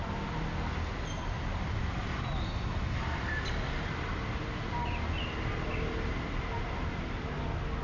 Zhongshan Rd., Miaoli City - train runs through
The train runs through, Next to the tracks, Fireworks sound, Bird call
Zoom H2n MS+XY
Miaoli County, Taiwan, 22 March